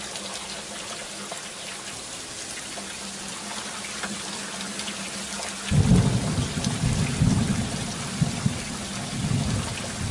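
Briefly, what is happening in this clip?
Steady heavy rain, with two rolls of thunder that start suddenly.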